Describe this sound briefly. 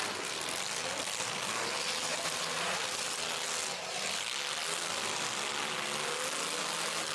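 Several demolition derby cars' engines running and revving together, their pitch rising and falling over a loud, steady din.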